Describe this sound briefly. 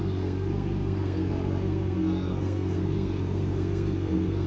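Kawasaki Z1000R's inline-four engine idling steadily through an aftermarket titanium exhaust with a carbon-fibre muffler.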